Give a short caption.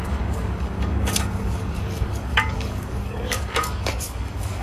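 Steel hand wrenches clinking and jangling as they are handled and fitted to the bolts on an excavator's hydraulic bucket cylinder: scattered sharp metallic clicks.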